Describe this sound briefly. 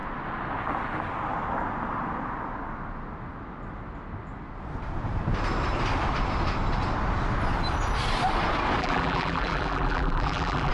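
City traffic and road noise heard from a car driving through the streets.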